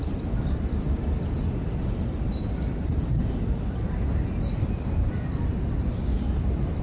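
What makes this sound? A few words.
crow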